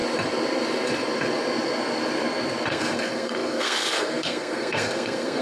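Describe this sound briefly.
An aluminium pan and the metal parts of a portable gas stove clinking and knocking together about half a dozen times over a steady hiss.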